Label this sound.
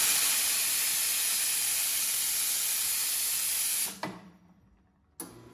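espresso machine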